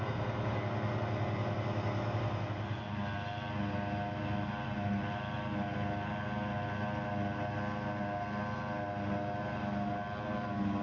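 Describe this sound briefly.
John Deere 7400 self-propelled forage harvester running under load while picking grass silage, with a Valtra tractor's engine alongside as it draws the trailer being filled.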